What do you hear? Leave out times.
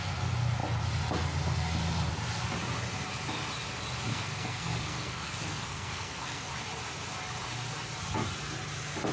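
Thick mango pulp, sugar and grated coconut mixture sizzling steadily in a non-stick pan over a low gas flame, with scattered knocks and scrapes of a wooden spatula against the pan as it is stirred.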